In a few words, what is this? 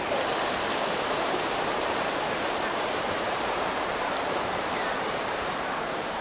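river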